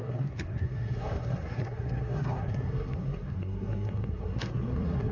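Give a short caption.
Inside the cabin of a VAZ with a 1.6 8-valve engine fitted with a 56 mm throttle body, driving on the road: engine and road noise.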